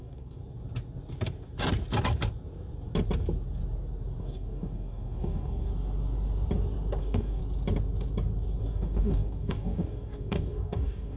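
Car cabin: a quick cluster of clicks and knocks about one and a half seconds in, then the car's engine and tyres rumbling steadily as it pulls forward out of an automatic car wash bay, with scattered small clicks.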